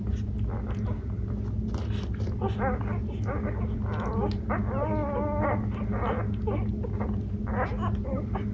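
Newborn Labrador retriever puppies squeaking and grunting as they nurse, with one longer wavering whimper about four and a half seconds in. A faint steady hum runs underneath.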